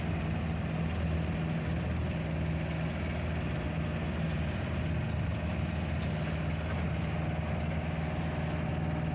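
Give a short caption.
Iseki Frontier mini combine harvester's diesel engine running at a steady idle.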